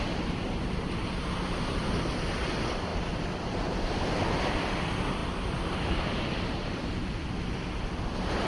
Dunkerque Braek beach surf - DK Braek beach surf
Dunkerque, surf at the beach of the Digue du Braek. Binaural. Zoom H2, Ohrwurm binaural mics.